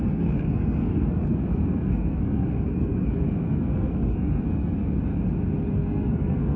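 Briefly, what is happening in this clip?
Airbus A320 cabin noise on approach with flaps extended: the steady, loud rush of the engines and airflow heard inside the cabin over the wing, with a faint steady hum running through it.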